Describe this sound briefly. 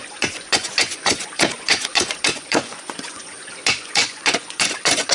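Rapid, sharp strokes of a large knife chopping and shaving a bamboo pole, in quick runs with short pauses.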